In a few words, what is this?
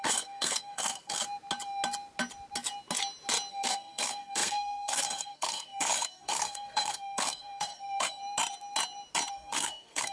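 pick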